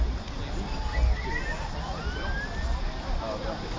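Distant, unintelligible voices of players and spectators calling out across an open sports field, one call rising in pitch midway, with wind buffeting the microphone in low rumbles near the start and about a second in.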